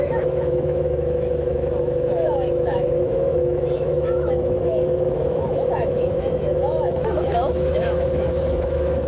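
Glass-bottom boat's motor running at a steady speed, a constant loud drone and hum with low rumble underneath, with faint voices over it.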